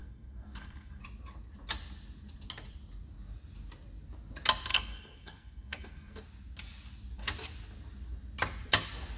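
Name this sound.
hand tools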